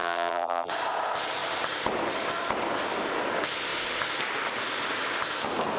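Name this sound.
paintball marker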